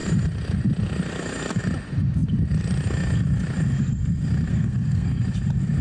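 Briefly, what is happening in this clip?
Strong wind buffeting the camera microphone: a loud, gusting low rumble that rises and falls unevenly and covers most other sound.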